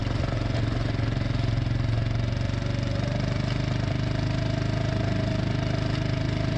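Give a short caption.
Engine of a small towing vehicle running steadily at travelling speed while it pulls a chain-link fence drag, weighted with cinder blocks, over a dirt and gravel road.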